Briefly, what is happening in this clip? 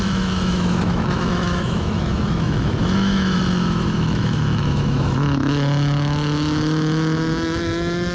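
1970 BMW 2002 race car's four-cylinder engine heard from on board, running hard. The note falls and wavers as the car slows for a corner.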